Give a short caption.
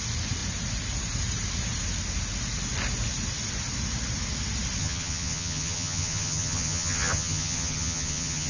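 Waterfall pouring over an old concrete dam wall: a steady rush of falling water.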